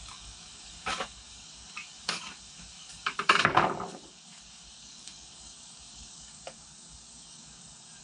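Plastic jug, measuring cups and stir stick being handled at a work table while mixing two-part flotation foam: a few light knocks and clatters, then a louder scraping, rustling handling noise lasting under a second about three and a half seconds in. A faint steady high hiss runs underneath.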